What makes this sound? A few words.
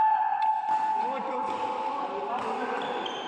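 voices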